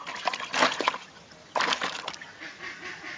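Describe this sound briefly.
Caught fish thrashing in a plastic bucket of water, splashing in several short bursts.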